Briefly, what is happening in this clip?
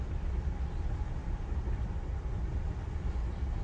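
A car driving along a highway at steady speed: a low, even rumble of engine and tyre noise.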